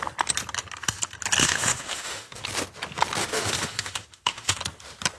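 An irregular run of small metallic clicks and rattles from rope-access hardware, carabiners and a rope descender, being handled while the rope is fed into the descender.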